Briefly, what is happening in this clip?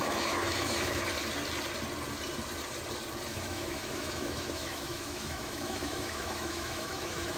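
Toto CT705E toilet bowl flushed by its flushometer valve.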